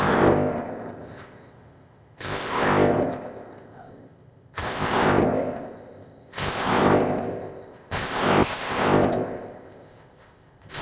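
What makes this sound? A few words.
gunfire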